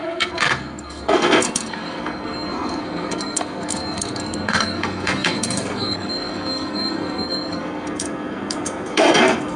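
Kitchen utensils clinking and knocking against a bowl every few seconds while curd is poured over soaked sun-dried mango. The sharpest knocks come about a second in and near the end.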